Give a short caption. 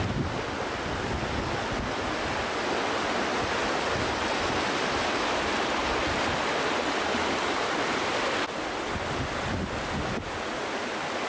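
Floodwater of the river Geul rushing and surging through the streets in a steady, loud roar of water.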